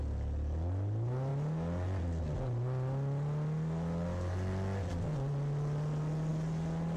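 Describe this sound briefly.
Nissan 240SX drift car's four-cylinder engine, heard from inside the cabin, pulling hard from a launch.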